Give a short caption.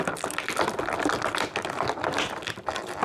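Thin clear plastic blister tray crackling and clicking as small toy parts are pried out of it by hand, in two busy spells of rapid crackles.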